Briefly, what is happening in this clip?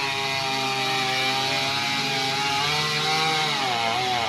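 Jonsered 535 vintage two-stroke chainsaw cutting through a thick log at full throttle, its engine pitch dipping and recovering several times as the chain is pressed into the wood.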